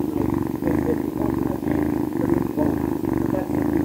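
Domestic cat purring close to the microphone, a steady rumbling purr that swells and dips in even cycles with its breathing, about one and a half cycles a second.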